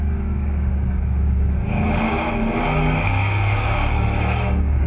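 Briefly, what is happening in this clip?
Ford 5.4-litre V8 exhaust through a Magnaflow muffler, heard right at the tailpipe of a moving F-150: a steady deep drone.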